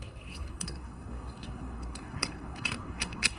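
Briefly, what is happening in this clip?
Metal parts clinking and a roller chain jingling as an engine oil pump and its drive chain are handled and offered up to the engine block.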